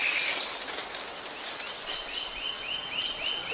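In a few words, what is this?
forest ambience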